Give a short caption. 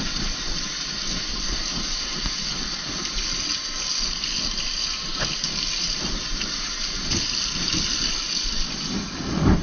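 Kitchen faucet running steadily into a stainless steel sink, a constant hiss of falling water.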